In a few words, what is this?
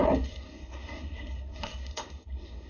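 thread tap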